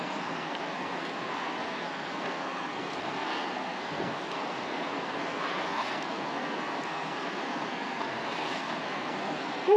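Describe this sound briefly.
Steady rush of flowing river water, with a few brief short sounds standing out over it.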